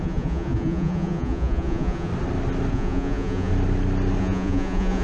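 Outboard motor running under way with wind and water noise; about halfway through its pitch slowly rises and it gets louder, as the boat picks up speed.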